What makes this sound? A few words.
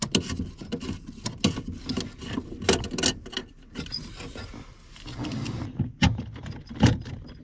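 power tool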